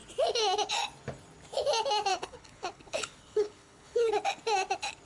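A baby laughing and babbling in about five short, high-pitched bursts.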